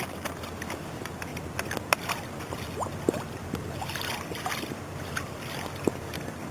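Water lapping and dripping around a plastic sit-on-top kayak: small splashes, a few rising drip plinks, and scattered sharp light knocks, three of them louder than the rest.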